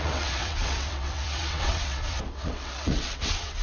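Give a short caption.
Cloth rag wiping oil finish along a sanded oak top: faint, repeated rubbing strokes over a low steady hum.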